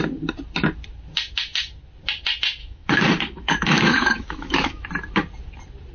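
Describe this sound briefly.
Toy play-food pieces of plastic and wood are handled and knocked together, giving runs of quick clicking taps with short pauses between them.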